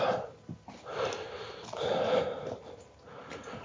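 A man breathing hard in a few puffs, each about half a second long, from the effort of pushing a heavy motorcycle along.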